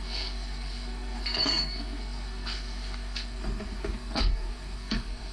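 Steel pipe fittings of a homemade propane forge burner (pipe nipple and reducing couplers) handled at a bench vise: a few sharp metal knocks and clicks, one clink about one and a half seconds in that rings briefly, and a quick cluster of clicks near the end.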